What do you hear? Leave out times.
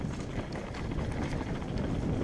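Mountain bike descending a dirt trail: tyres rumbling over the ground, the bike's frame and parts rattling and clicking over bumps, with wind on the microphone.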